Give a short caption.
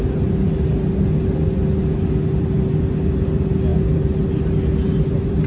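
Steady cabin noise of an Airbus A320-232 jet: a constant low rumble from its IAE V2500 engines and the airflow, with one steady hum held on a single pitch.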